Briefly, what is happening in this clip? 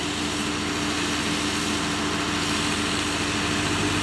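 Ford 7810 tractor's six-cylinder diesel engine running steadily under load while pulling a three-furrow plough through the soil, growing gradually louder.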